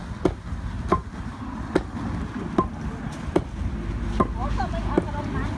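Long wooden pestle pounding young green rice in a wooden mortar to make ambok (flattened rice). The strokes come steadily, a little more than one a second, each a sharp knock with a short ring.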